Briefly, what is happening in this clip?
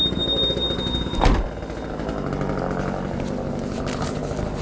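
An engine running steadily.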